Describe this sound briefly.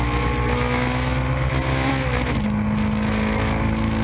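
Racing kit car's engine running hard on track, heard from on board.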